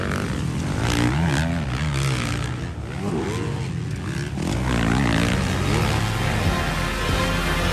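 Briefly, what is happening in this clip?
Several motocross bikes racing through a rutted dirt corner, their engines revving up and down again and again, with a steady low rumble of more bikes on the track. Voices are heard over the engines.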